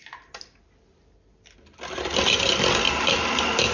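Electric hand mixer switched on about halfway through and running, beating an egg into creamed butter and sugar, with the beaters knocking against the plastic bowl. A few faint clicks come before it starts.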